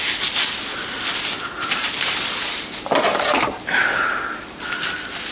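Plastic grocery-bag strips rustling and crinkling as they are pulled and knotted by hand, with a louder burst of crinkling a little past halfway.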